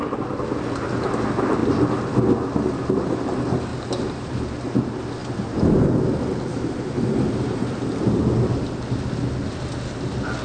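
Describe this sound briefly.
Heavy rain pouring down steadily.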